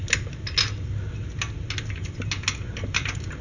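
A distributor hold-down clamp being worked off its stud: irregular light metallic clinks and rattles.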